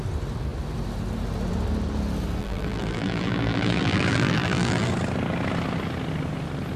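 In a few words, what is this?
vehicle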